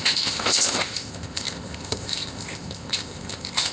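Biting into and chewing a crispy fried chicken drumstick: a string of crackly crunches from the fried skin, loudest just under a second in.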